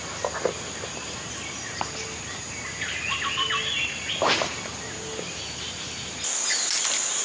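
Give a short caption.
Insects shrilling steadily in a high, unbroken drone.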